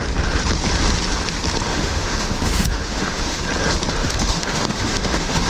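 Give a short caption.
Mountain bike ridden fast down a loose woodland dirt trail: tyres rolling over dirt and leaf litter and the bike rattling and knocking over bumps, under a steady rush of wind noise on the microphone.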